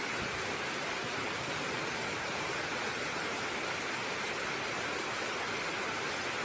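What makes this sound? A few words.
rain and floodwater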